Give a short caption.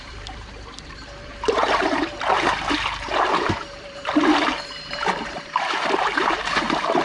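Water splashing in a shallow stream as a woven basket scoop is pushed along the bank and lifted, water draining out through the weave; a series of splashing bursts.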